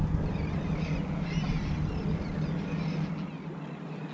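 Boat motor running steadily, with wind rumbling on the microphone until about three seconds in.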